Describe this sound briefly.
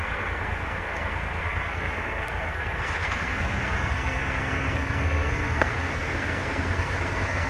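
Motorcycle engines idling: a steady low rumble, with fainter engine notes that rise and fall now and then as other bikes sit running.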